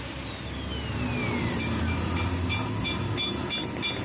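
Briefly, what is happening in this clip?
Gas torch burning steadily with a hiss.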